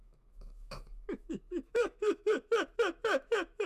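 A man laughing hard: a run of short ha-ha bursts, about four a second, each dropping in pitch, starting about a second in and growing louder.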